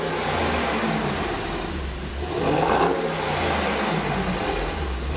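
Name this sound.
car exhaust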